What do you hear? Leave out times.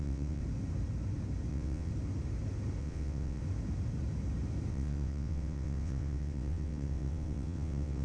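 Airbus A320 in flight, heard inside the cabin at a window seat: a loud, even rumble of engine and airflow noise, mostly low in pitch and unchanging throughout.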